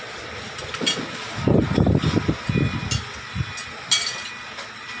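Eating sounds at a table: a few sharp clinks of cutlery on plates and glasses, with low rumbling thumps bunched around the middle.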